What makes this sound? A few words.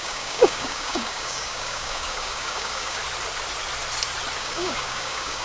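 stream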